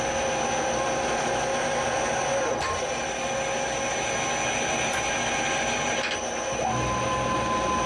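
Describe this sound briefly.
PM-727M CNC mill spindle running a tap in a compression tapping head, threading holes in an aluminium block. It gives a steady motor whine over a noisy hiss.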